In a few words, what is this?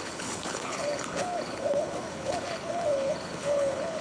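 fishing reel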